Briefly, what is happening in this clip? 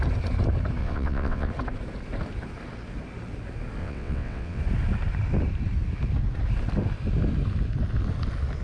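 Wind buffeting a GoPro action camera's microphone while riding a mountain bike downhill, mixed with tyres rolling and rattling over a dirt jump trail. The rush rises and falls with speed, dropping briefly a few times.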